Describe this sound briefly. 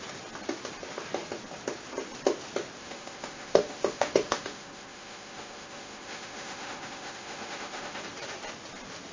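A wet shaving brush scrubbing lather onto the face and neck.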